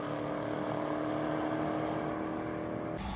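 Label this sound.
car engine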